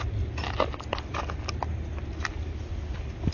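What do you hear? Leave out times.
Handling noise: scattered light clicks and rustling over a low steady rumble.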